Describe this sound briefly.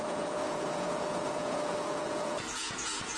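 A forge's air blower running with a steady roar and a constant hum.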